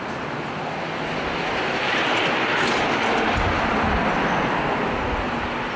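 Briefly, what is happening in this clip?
Street traffic: a vehicle passes close by.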